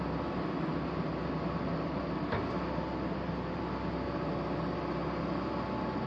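John Deere 410E backhoe's 4.5-litre four-cylinder diesel engine running steadily, with a single click about two seconds in.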